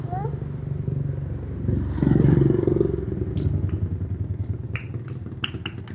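A low, steady engine hum, with a motor vehicle passing and swelling loudest about two seconds in. A few sharp clicks come near the end.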